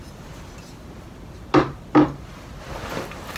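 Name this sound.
perfume spray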